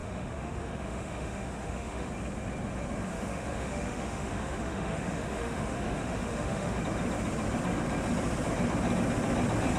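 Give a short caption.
Diesel locomotive slowly hauling old freight wagons.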